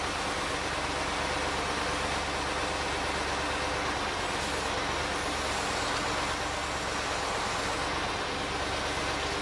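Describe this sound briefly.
Kamaz 43118 truck's V8 diesel engine running steadily, driving the hydraulic pump of its IM-77 knuckle-boom crane while the boom lifts and swings a test weight.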